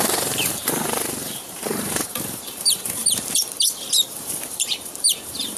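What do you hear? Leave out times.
Blue tits flitting around a hanging fat-ball feeder, wings fluttering as they land and take off, with short high chirps scattered through.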